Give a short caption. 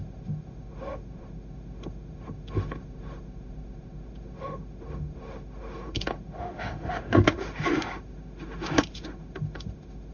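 A red network cable and a small plastic cable stripper handled on a wooden tabletop as the cable's outer jacket is stripped.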